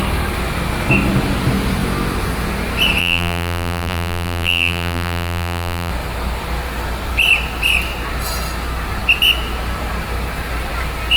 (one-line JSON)
{"title": "Lixin Rd., Yilan City 中正里 - Festival", "date": "2014-07-26 20:33:00", "description": "Road corner, Festival, Traffic Sound\nSony PCM D50+ Soundman OKM II", "latitude": "24.76", "longitude": "121.75", "altitude": "18", "timezone": "Asia/Taipei"}